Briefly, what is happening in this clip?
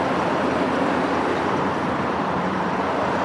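Motor vehicle noise.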